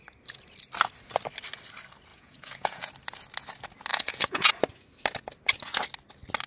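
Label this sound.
mussel shell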